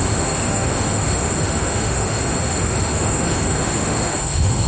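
Insects trilling steadily, faint: a continuous high-pitched buzz with a fainter, lower chirp pulsing about three times a second.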